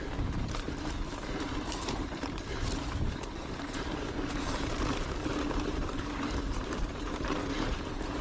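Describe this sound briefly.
Mountain bike rolling down a rocky trail: a steady rumble of tyres over rock, with the bike and handlebar-mounted camera rattling.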